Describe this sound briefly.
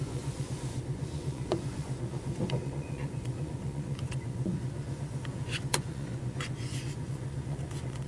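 Night Riviera sleeper train running, heard from inside the carriage as a steady low rumble and hum. Occasional knocks and clicks come from the wheels over points and rail joints.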